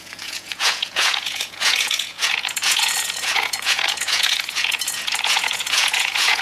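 Instant coffee granules and whole peppercorns being sprinkled over pork and green onions in a rice cooker's inner pot: irregular crinkling of small packets and light clicks of the peppercorns dropping in.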